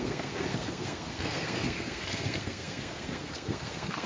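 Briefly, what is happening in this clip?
Wind buffeting the microphone in a steady low rumble, over small sea waves washing and splashing against the rocks of a breakwater.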